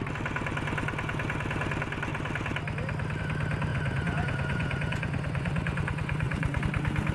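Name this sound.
tractor engine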